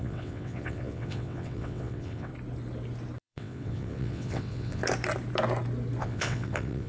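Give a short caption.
Boiled potatoes being mashed in a metal saucepan with a plastic potato masher: soft wet squishing.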